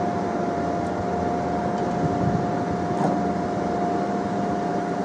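Truck-mounted knuckle-boom crane on a Scania truck working a lift: a steady mechanical hum with one constant high whine running through it, and a couple of faint clicks.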